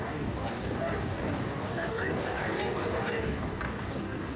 Castello, Venise, Italie - Tourists in Venezia
Tourists in Venezia, recorded with Zoom H6
Venice, Italy, 7 November 2013, 11:46